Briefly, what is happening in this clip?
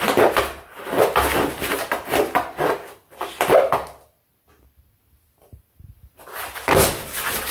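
A whippet puppy scratching and tearing at a flat sheet of corrugated cardboard with paws and teeth, the cardboard scraping and rustling against the floor. It comes in three bursts with short silences between them.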